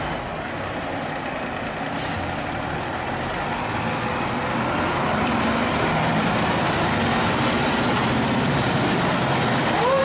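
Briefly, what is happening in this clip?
Fire engines responding with sirens, the siren rising and falling over the steady run of their diesel engines.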